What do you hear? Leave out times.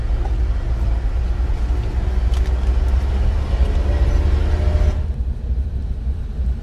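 Isuzu Elf campervan's diesel engine and road noise heard from inside the cab while driving a broken-up road: a steady low rumble, with the engine pitch rising and falling several times as it revs through the gears and scattered knocks and rattles from the rough surface.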